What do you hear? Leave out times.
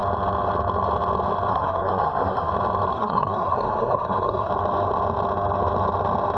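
Steady mechanical drone of a homemade electric-pump-driven ejector running, heard underwater, as its suction hose draws silt off the pond bottom.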